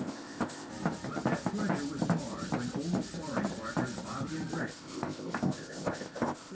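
Micro hexapod robot walking on a plywood board: its cheap Hextronic micro servos whine in short rising and falling sweeps as the legs move, while the small metal feet tick and scrape on the wood.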